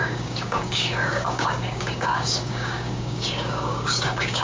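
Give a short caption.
Soft whispered speech in short breathy phrases, with no voiced pitch, over a steady low hum.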